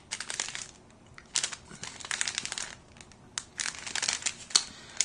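Plastic wrapping of a packaged convenience-store sandwich crinkling as it is handled, in irregular crackles with a couple of short pauses.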